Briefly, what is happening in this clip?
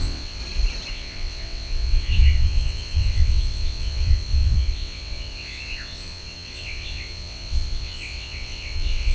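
Hillside forest ambience: a steady high-pitched insect drone, like crickets, under many short scattered bird calls, with gusts of wind rumbling on the microphone.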